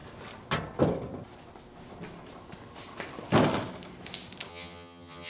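Portable Gen-Pro 8000-watt generator on solid flat-free tires being wheeled down a wooden plank ramp onto a concrete floor: its steel frame knocks and rattles, with the loudest thump about three seconds in.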